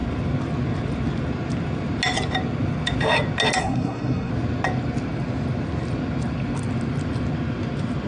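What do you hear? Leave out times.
Metal spoon clinking and scraping against a black clay pot as braised chicken pieces are basted and turned, in scattered clusters of sharp clicks.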